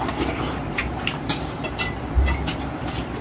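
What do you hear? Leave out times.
Spoons and metal chopsticks clicking and scraping now and then against bowls and pots during a meal.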